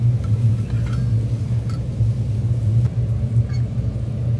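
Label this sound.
griddle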